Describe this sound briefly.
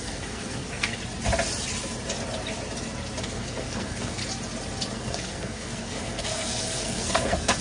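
Tap water running into a stainless steel kitchen sink as raw chicken breasts are rinsed under it, with splashing and occasional light knocks against the sink.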